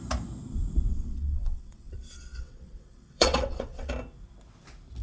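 Kitchen handling noises: dishes and utensils knocking and clinking, with one louder clatter about three and a half seconds in.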